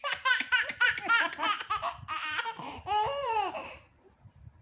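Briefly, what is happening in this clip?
Nine-month-old baby girl laughing in about six bouts of quick, pulsing giggles with short pauses between them.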